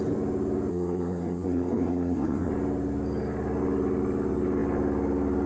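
An engine running steadily at an even speed, a low, constant hum.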